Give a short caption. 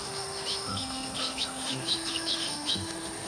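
Eurasian tree sparrows chirping: many short, quick chirps repeated throughout, over a thin steady high tone.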